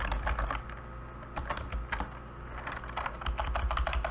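Typing on a computer keyboard: runs of key clicks with short pauses between them, the densest run near the end.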